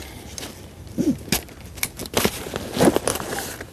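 Nylon backpack webbing and plastic buckles being handled as trekking poles are strapped to a Sierra Designs Flex Capacitor pack: a few scattered short clicks and rustles.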